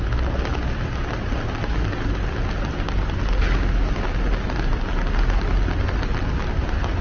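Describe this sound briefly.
Steady rain falling and pattering on surfaces, a fine continuous hiss with scattered drop ticks.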